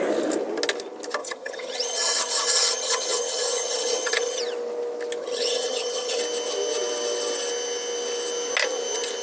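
Wood lathe running with a steady hum while a turning tool cuts a spinning maple pawn, in two scraping passes of a few seconds each. A sharp click near the end.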